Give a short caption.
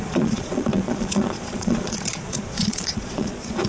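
Scattered light taps and clicks, irregular and close, over a faint steady low hum.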